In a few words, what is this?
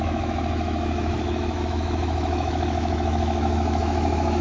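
truck engine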